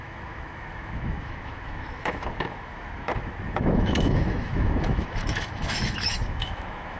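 Loose metal hand tools clinking and rattling as a hand sorts through a soft tool bag, with a few sharp clicks and a thicker run of clinks in the second half. Wind noise rumbles on the microphone underneath.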